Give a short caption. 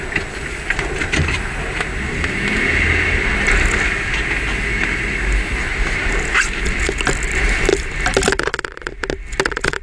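Jeep running slowly over a rough tunnel floor, heard from inside the cab as a steady engine and road hum.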